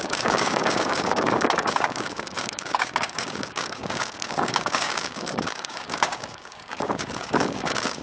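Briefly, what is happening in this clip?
Mountain bike ridden fast over a forest dirt singletrack: the tyres run over the dirt and the bike rattles and knocks over bumps, with wind buffeting the microphone.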